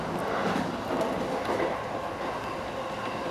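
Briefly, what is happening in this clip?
JR East E233-8000 series electric commuter train running along the line, heard from inside the front car behind the driver's cab. Its steady running noise carries a whine of several held tones, with a few scattered knocks.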